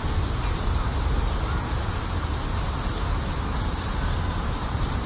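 Steady, high-pitched chirring of insects, with a faint low rumble underneath.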